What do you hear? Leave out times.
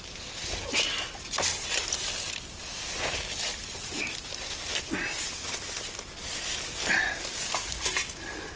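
Dry leaves and debris crackling and rustling in irregular bursts as someone moves and handles things on the floor of a crawl space, with scattered small clicks.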